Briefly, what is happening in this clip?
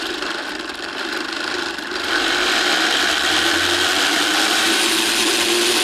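Motorised Lego Technic treadmill running under a propeller-driven Lego car.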